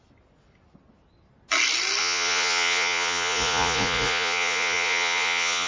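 A corded electric angle grinder is switched on just under two seconds in. Its motor whine rises quickly to a steady pitch as it spins up and runs free, not yet touching the lawn mower blade. A few low knocks from handling come about midway.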